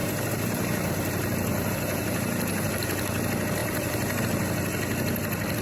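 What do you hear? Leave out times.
Milling machine running with an end mill taking a side cut along a metal T-nut block: a steady machining hum and cutting noise.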